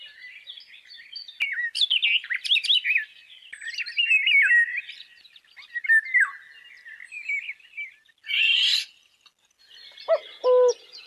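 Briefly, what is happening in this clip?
Birds singing.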